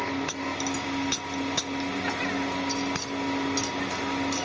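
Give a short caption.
Hand hammer striking steel on a small anvil block in a leaf-spring repair shop.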